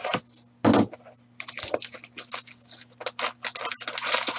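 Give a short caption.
Crackling and tearing of plastic and foil wrapping as a box of hockey cards is unwrapped and a pack pulled out and opened.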